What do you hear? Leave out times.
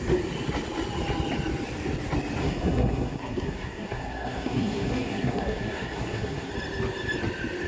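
JR Central 313 series electric multiple unit running past at close range.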